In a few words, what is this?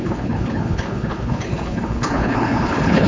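ventilator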